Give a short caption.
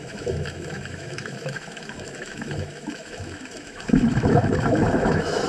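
Underwater sound of a scuba diver breathing through a regulator.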